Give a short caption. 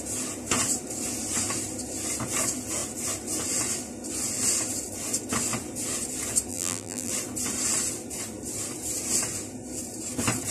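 Silicone spatula stirring thin vermicelli as it toasts and browns in butter and oil in a nonstick pot: a continuous scraping, rustling sound of the strands moved against the pan, with a steady hiss underneath.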